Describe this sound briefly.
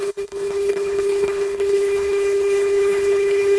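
Steady electrical hum held at one pitch, with fainter higher overtones, on the aircraft's interphone audio.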